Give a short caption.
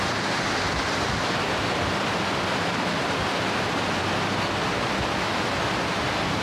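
Torrential tropical downpour.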